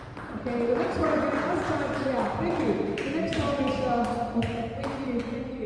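Voices talking, with a handful of short sharp taps scattered through the middle.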